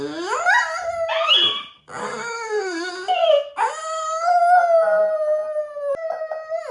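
French Bulldog howling in long, wavering "awoo" calls that glide up and down in pitch. It breaks off briefly about one and a half seconds in. About halfway through it holds one long note for roughly three seconds, then slides down low before stopping near the end.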